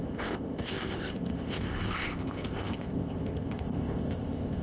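A large paper fountain-drink cup being handled and sipped through a straw: short rustles and clicks, with a longer rustle about two seconds in. Under them is a steady low hum in the car cabin.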